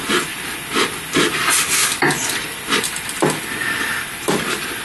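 Hand wood chisel paring across the grain, a faint series of about ten short scraping cuts at an irregular pace, as wood is pared out for a shallow recess.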